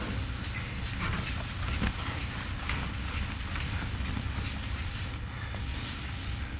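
Blackboard eraser wiped back and forth across a chalkboard: faint, rhythmic swishing strokes, about two to three a second, with a short knock near the end.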